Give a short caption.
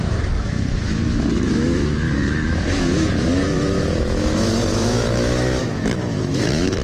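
Yamaha dirt bike engine under a riding rider, revving up and dropping back over and over as it shifts and throttles around a motocross track.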